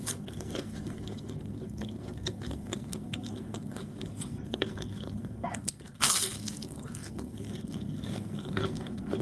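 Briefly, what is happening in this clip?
Close bites and chewing of a flaky-pastry injeolmi tart.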